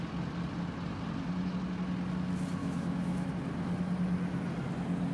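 Steady low mechanical drone of idling engines over an even hiss, with a few faint ticks about two and a half seconds in.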